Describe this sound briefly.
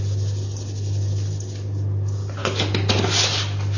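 Kitchen knife scraping chopped onion and scallion off a plastic cutting board into a stainless steel bowl.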